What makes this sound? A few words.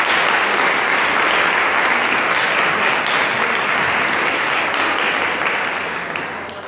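applause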